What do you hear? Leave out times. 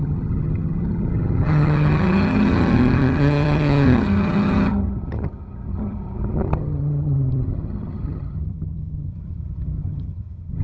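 Exhaust of a BMW Z4 3.0-litre straight-six with its rear silencer deleted, under way.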